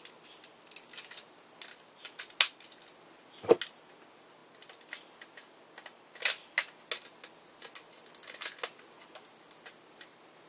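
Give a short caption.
Hard plastic toy parts being handled: an irregular string of small clicks, clacks and scrapes.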